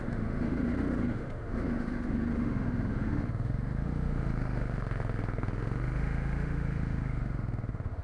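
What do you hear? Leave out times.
Hero XPulse 200 single-cylinder motorcycle engine running under way.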